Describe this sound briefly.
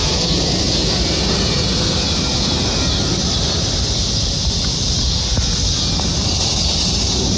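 Distant whine of a small RC plane's motor, rising and falling in pitch as the plane flies about, over a steady high chirring of insects.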